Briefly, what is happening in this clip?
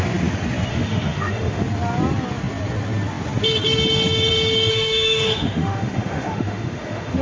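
Busy street crowd chatter over motorcycle and car traffic, with vehicle horns tooting several times.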